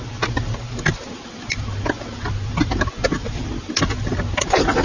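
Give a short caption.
Flush cutters snipping the leads of newly fitted replacement capacitors on a circuit board's solder side: a scatter of faint, sharp, irregular clicks.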